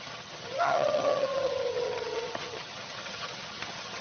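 A canine howl: one long call that rises briefly about half a second in, then falls slowly in pitch for nearly two seconds and fades, over a steady soundtrack hiss.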